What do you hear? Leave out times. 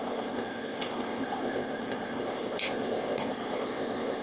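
Kitchen shears snipping through raw chicken: four sharp snips.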